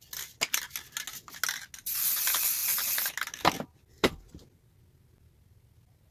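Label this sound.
spray paint can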